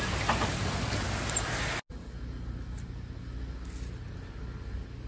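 Low, steady vehicle rumble. It breaks off in a sudden cut a little under halfway through, and a quieter low hum carries on after it.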